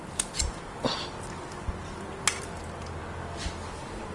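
A few faint, scattered clicks and taps of metal tongs and a wooden spatula against a roasting tray while a roast leg of lamb is lifted out, over a low hum.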